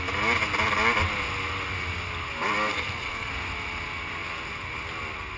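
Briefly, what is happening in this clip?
Motocross dirt bike engine revving up and dropping back again and again as the rider accelerates and shifts around the track.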